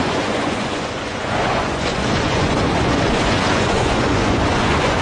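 Sea waves washing with wind, a steady rushing noise that grows a little louder about one and a half seconds in.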